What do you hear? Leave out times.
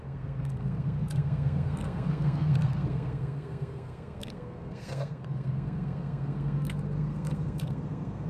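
Close-up eating sounds: biting meat off a piece of chicken adobo and chewing it with rice, with many small wet mouth clicks.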